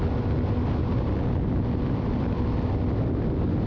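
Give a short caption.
Motorcycle engine running at a steady cruise under heavy wind noise on the microphone.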